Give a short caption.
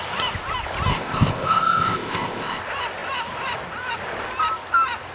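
Many birds calling at once: a continuous chorus of short, overlapping, rising-and-falling cries, with a few longer held notes among them.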